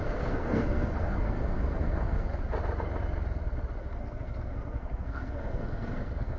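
Hero XPulse 200's single-cylinder engine running steadily as the motorcycle is ridden, easing a little about halfway through.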